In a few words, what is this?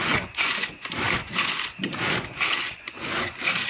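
food chopper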